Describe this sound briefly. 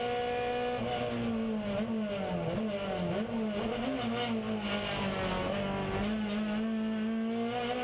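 In-car sound of a touring race car's engine under hard acceleration: the pitch climbs and drops sharply at each upshift, rises slowly for a long stretch in a high gear down the straight.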